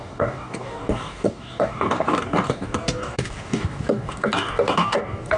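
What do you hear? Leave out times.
Wooden pestle pounding in a wooden mortar.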